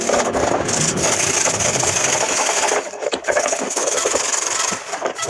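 A stiff bristle brush scrubbing a painted iron scale part submerged in soapy water, with wet sloshing and occasional small knocks of the metal.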